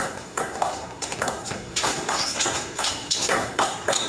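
Table tennis rally: the celluloid ball clicks off the rackets and bounces on a Donic table in quick, irregular clicks.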